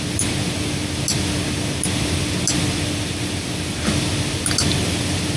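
Six short, sharp clicks at uneven spacing, the last two close together, over a faint steady hum in an otherwise near-silent background.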